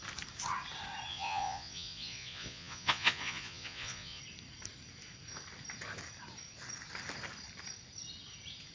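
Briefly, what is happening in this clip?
Forest ambience.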